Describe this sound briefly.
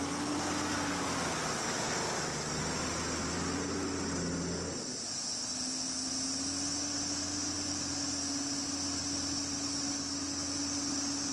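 Toyota LandCruiser 80 Series 4.2-litre six-cylinder turbo diesel running under load as it crawls up a rutted dirt track.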